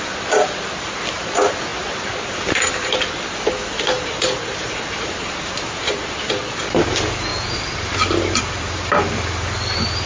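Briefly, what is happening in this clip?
Clicks and light metal knocks of parts being fitted by hand onto a diesel engine.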